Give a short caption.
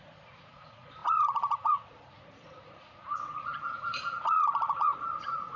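Zebra dove cooing.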